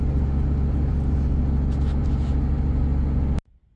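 Ford Transit camper van driving at a steady speed on a paved road: a steady engine hum under road and tyre noise. It cuts off suddenly about three and a half seconds in, leaving faint quiet ambience.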